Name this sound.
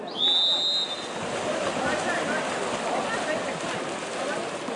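whistle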